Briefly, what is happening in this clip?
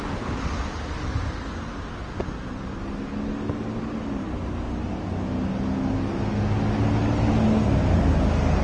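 Street traffic.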